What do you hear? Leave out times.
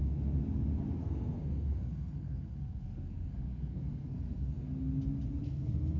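Intercity bus engine and road rumble heard from inside the cabin as the bus pulls away, a steady low drone whose engine note climbs as it picks up speed.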